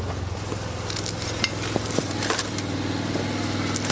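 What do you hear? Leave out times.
Side-by-side UTV engine running as it drives slowly through brush.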